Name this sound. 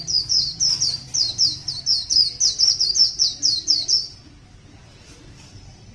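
white-eye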